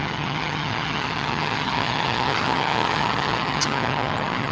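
Road noise of a vehicle passing on the street, swelling to a peak about three seconds in and then easing off.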